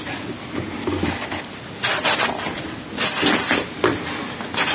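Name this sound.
knife cutting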